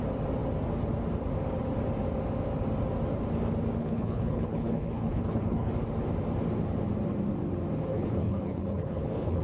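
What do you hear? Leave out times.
Cummins L9 inline-six diesel engine with Allison B400R six-speed automatic of a New Flyer XD40 bus running under way, heard inside the rear of the cabin, its pitch stepping up and down several times.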